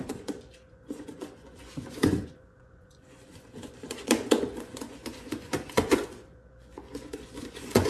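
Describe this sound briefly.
A prairie dog gnawing and clawing at a cardboard box, shredding it: rapid runs of tearing, scraping and crunching in bursts, with brief pauses between them.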